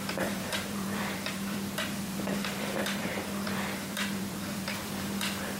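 A clock ticking faintly, a tick roughly every half second, over a low steady hum.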